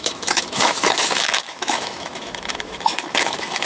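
Cardboard and plastic toy packaging being handled and torn open: a run of crinkling and tearing that stops abruptly after about a second and a half, then a few sharp clicks about three seconds in.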